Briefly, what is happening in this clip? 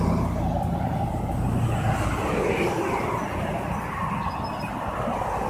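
Steady road traffic noise from passing cars.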